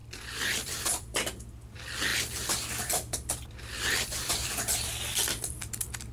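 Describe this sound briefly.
Hot Wheels Angry Birds Red Bird toy car running on orange plastic track, a whirring rattle with sharp clicks that swells and fades several times as it goes around the layout. A faint steady hum lies underneath.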